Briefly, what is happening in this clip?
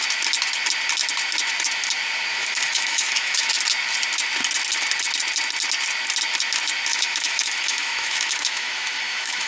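Lipstick tubes clicking and tapping against each other and against a plastic grid drawer organizer as they are picked up and slotted into its cells: a dense, quick run of light clicks.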